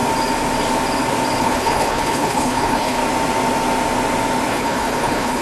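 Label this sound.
cricket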